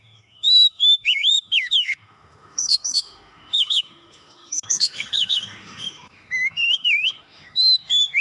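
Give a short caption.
Oriental magpie-robin singing loudly in short, repeated phrases of clear whistles and quick downward-sweeping notes, with brief pauses between phrases.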